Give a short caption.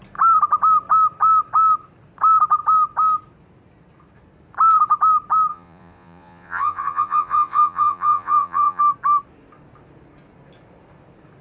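Local zebra dove (perkutut) with a small voice cooing.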